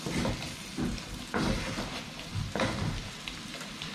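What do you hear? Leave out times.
Curried conch sizzling in a frying pan while chopped vegetables are scraped off a cutting board into it with a wooden spoon, which knocks sharply several times.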